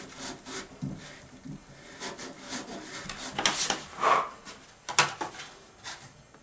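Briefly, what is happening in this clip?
Sandpaper rasping against the bore of a rough-cast recording cylinder as it is worked back and forth on a sandpaper-wrapped Edison mandrel, in repeated uneven strokes with a few sharper knocks. This is the reaming that cuts the inside to the taper that fits the Edison mandrel.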